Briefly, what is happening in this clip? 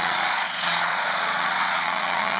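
Farm tractor's diesel engine running flat out under heavy load as it drags a weight-transfer pulling sled, its engine note wavering up and down.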